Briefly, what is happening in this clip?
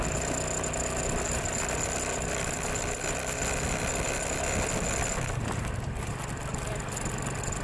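An engine running steadily with a continuous low hum.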